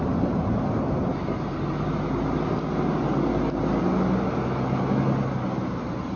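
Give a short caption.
Large coach bus engine running as the bus drives along, with steady road and traffic noise.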